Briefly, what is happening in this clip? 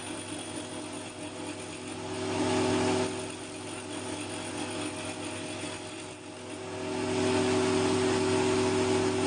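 Belt-driven grinder spindle powered by a 775 DC hobby motor, spinning a thin abrasive cutting disc into a bolt's steel thread.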